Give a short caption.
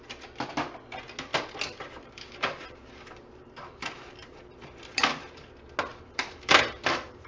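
Irregular clicks and clacks of wiring and parts being pulled and snipped out of an opened plastic UPS case with hand tools.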